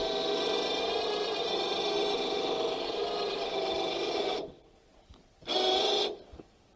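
Harbor Freight 12-volt electric winch on a truck crane hoisting a log: a steady motor whine that cuts off abruptly about four and a half seconds in, then one short second run about a second later.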